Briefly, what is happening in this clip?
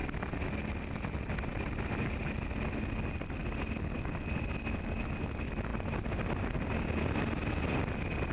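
Motorcycle engine running steadily under way, mixed with wind noise on the microphone and the rumble of tyres on a cobblestone road.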